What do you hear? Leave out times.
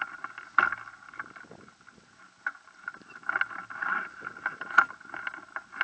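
Camera audio on a hang glider waiting on a hilltop.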